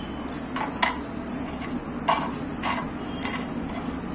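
Monaco crackers being set down one at a time on a plate: about five light taps, spread out, over a steady low hum in the background.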